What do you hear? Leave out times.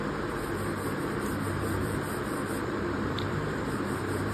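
Steady background hiss with a low hum, like a fan or air conditioner running, with no distinct strokes or clicks standing out.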